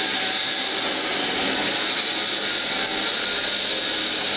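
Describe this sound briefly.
A swing roasting machine running: a steady whirring hiss at an even level.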